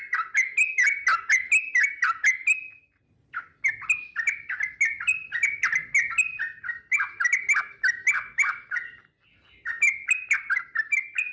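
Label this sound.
bulbul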